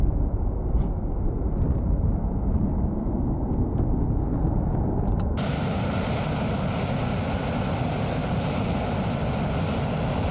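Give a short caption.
Jet aircraft taking off: a deep rumble of jet engines that slowly fades as the aircraft climbs away.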